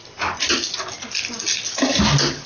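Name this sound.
footsteps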